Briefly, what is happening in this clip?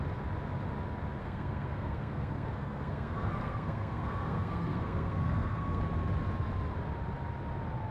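Electric motor and propeller of an E-flite Pitts RC biplane, heard from the onboard camera with wind rushing over the microphone.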